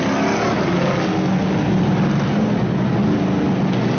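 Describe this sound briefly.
A pack of hobby stock race cars running flat out around an oval track, many engines blending into one loud, steady drone.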